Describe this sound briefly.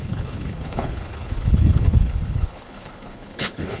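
Metal clinking and rattling in two short flurries as a wire farm gate is handled.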